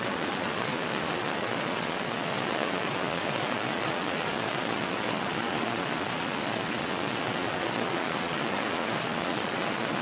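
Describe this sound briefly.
Whitewater rapids of a river in high flood, grade 4 water at a huge level, with a loud, steady rush that never lets up.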